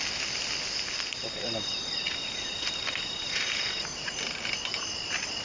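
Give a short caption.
A chorus of crickets and other night insects chirring in several steady high-pitched trills, one of them pulsing quickly, with a few faint clicks.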